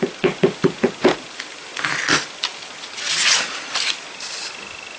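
Clear stamp on an acrylic block tapped repeatedly on an ink pad to ink it, about five quick taps a second, stopping after about a second. Then a single sharp knock and a brief rustle of paper.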